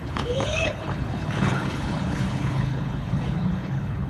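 A motor vehicle going by on the street, its low engine hum building about one and a half seconds in and running on steadily. A child's short high-pitched call comes near the start.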